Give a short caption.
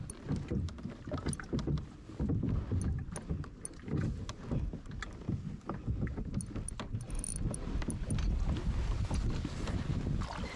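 Water slapping and sloshing against a fishing kayak's hull as it moves on the sea, with irregular low knocks.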